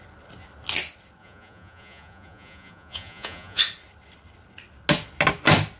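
Small metal cigar cutter clicking shut on a cigar: a series of sharp snaps, four loud ones (about a second in, near four seconds, and twice between five and six seconds) with a few fainter clicks between.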